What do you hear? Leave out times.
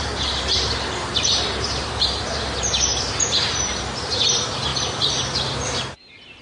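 Birds calling over a steady outdoor background noise.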